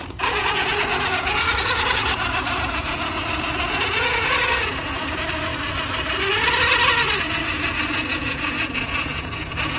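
Redcat Gen8 Axe RC crawler's electric motor and gear drivetrain whining as it creeps up steep rock under load. The pitch swells and falls back with the throttle, about halfway through and again a little later.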